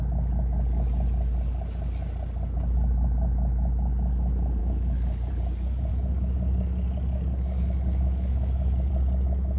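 Boat engine running steadily with a deep, low hum; its tone shifts slightly about five and a half seconds in.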